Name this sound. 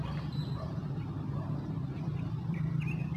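engine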